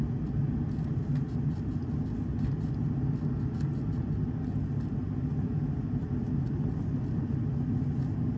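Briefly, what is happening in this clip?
Steady, loud cabin roar of an Airbus A330's Rolls-Royce Trent 700 engines and the airflow over the fuselage, heard from a window seat during the climb out through cloud. A faint high whine runs under it for part of the time.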